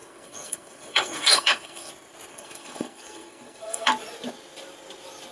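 Metal ladle knocking against a non-stick kadai while stirring whole spices in hot oil: three sharp clinks close together between about one and one and a half seconds in, and one more about four seconds in.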